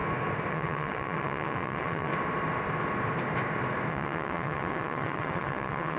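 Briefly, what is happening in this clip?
Steady mechanical drone of running machinery with a low hum.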